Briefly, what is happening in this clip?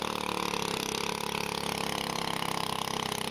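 Small garden tractor engine running hard under load as it drags a weight-transfer pulling sled, its pitch rising and falling as the load builds.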